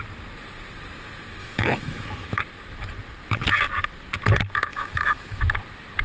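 Twigs and branches snapping and scraping close to the microphone as someone pushes through dense forest undergrowth, in irregular sharp cracks that come thicker from about halfway through, over a steady faint hiss.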